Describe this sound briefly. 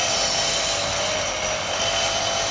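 Wood lathe running with a flat chisel held against the spinning wooden spindle.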